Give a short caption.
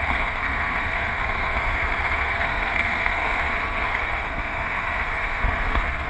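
Wind buffeting the microphone of a handlebar-mounted action camera on a moving road bike, a steady low rumble with tyre and road noise and a few small knocks from bumps in the path.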